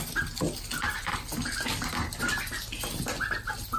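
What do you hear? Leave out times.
Ducklings peeping: many short, high calls in quick strings, with brief lulls.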